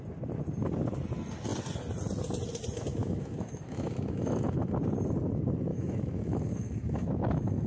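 Passenger railroad car rolling along the track: a steady rumble with frequent clicks and knocks from the wheels and rail joints, growing louder about four seconds in.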